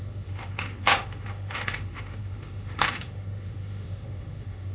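Small hard plastic clicks and clacks as dice and a plastic toy case are handled, a few scattered over the first two seconds, the loudest about a second in, and a sharp pair about three seconds in.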